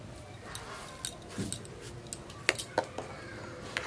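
Metal spatula clinking and scraping against a wok while stirring hot milk as calcium lactate curdles it into chhana: light, sharp clicks at irregular intervals.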